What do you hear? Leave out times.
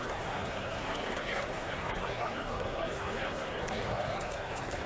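Steady murmur of many voices in a crowded convention hall, with crinkling and clicking from trading-card packs being opened and handled close by.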